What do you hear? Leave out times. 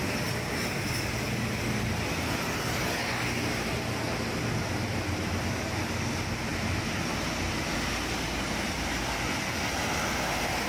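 Steady traffic on a rain-wet road: small motorcycles and cars passing, their engines over a continuous hiss of tyres on wet asphalt.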